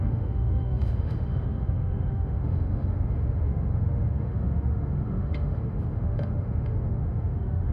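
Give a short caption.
Steady low outdoor rumble of harbourside background noise.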